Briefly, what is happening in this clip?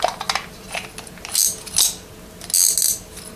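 Small scattered clicks from a closed-face spincast fishing reel being handled.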